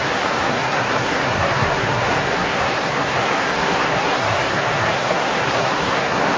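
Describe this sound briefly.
Heavy rain falling on a corrugated metal roof: a steady, even hiss that does not change.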